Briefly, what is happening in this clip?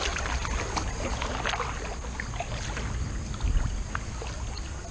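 Kayak paddle strokes.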